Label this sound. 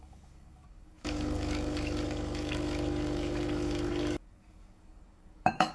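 espresso machine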